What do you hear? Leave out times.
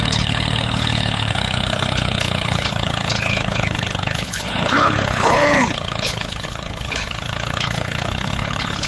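Tractor engine running steadily.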